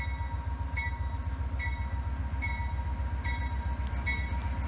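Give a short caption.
GE P42DC diesel locomotive with a V16 engine pulling away and passing close by.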